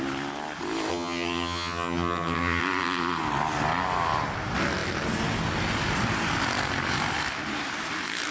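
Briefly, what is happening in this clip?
Motocross dirt bike engine being ridden hard, revving up and down again and again as the rider works the throttle and gears around the track.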